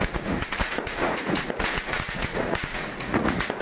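Ground fountain firework (flowerpot cracker) spraying sparks: a steady hiss packed with rapid, dense crackling pops.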